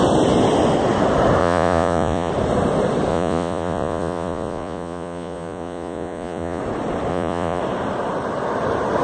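Ocean surf breaking and washing up a sandy beach, a steady rush that swells, eases off midway, builds again, then drops suddenly near the end.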